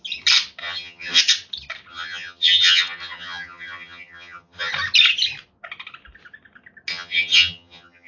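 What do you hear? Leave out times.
Several pet budgerigars chattering.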